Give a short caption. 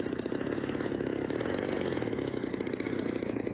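Engine of a large RC aerobatic model plane: a few knocks as the propeller is flipped by hand.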